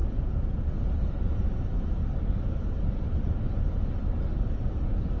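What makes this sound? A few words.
car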